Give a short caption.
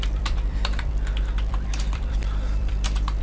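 Typing on a computer keyboard: a quick, irregular run of key clicks as a sentence is typed, over a steady low hum.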